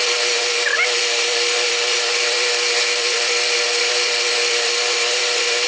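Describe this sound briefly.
Metal lathe running while taking a light skim cut on a cast iron backplate.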